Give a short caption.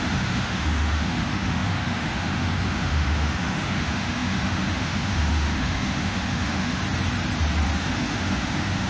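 Automatic rollover car wash running.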